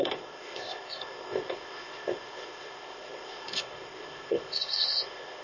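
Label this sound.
owlet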